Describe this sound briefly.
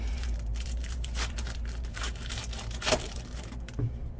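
Trading-card packs being torn open and their foil wrappers crinkled, with cards handled and slid against each other.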